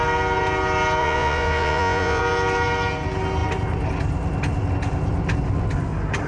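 Diesel locomotive air horn sounding one long blast, heard from inside the cab, ending about three seconds in. Under it and after it run the locomotive's steady rumble and the sharp clacks of the wheels over the rail joints.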